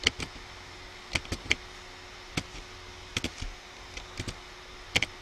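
Computer keyboard being typed on: irregular runs of sharp key clicks with short pauses between them.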